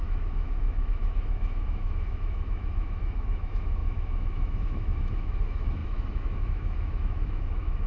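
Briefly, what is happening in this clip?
Harbour tugboat's diesel engines running hard as it pushes against a container ship's hull: a steady low rumble with a steady whine on top.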